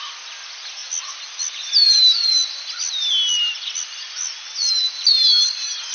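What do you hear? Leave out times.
Outdoor nature ambience: insects chirping in a fast, steady high-pitched pulse.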